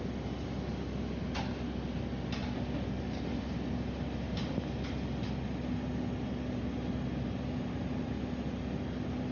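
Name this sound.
garbage truck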